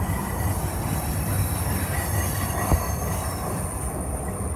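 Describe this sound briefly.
Union Pacific freight cars rolling past close by: a steady rumble of steel wheels on the rails.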